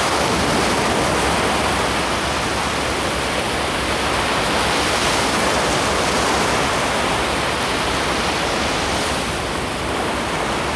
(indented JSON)
{
  "title": "西子灣海水浴場, Kaohsiung County - Beach",
  "date": "2016-11-22 14:48:00",
  "description": "Sound of the waves, Beach\nZoom H2n MS+XY",
  "latitude": "22.62",
  "longitude": "120.26",
  "altitude": "1",
  "timezone": "Asia/Taipei"
}